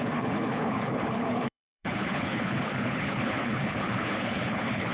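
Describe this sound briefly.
Small waterfall and creek cascade rushing steadily.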